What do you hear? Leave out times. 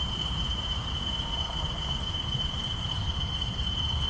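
Continuous high-pitched cricket-like insect trill on one steady pitch, with a low rumble underneath.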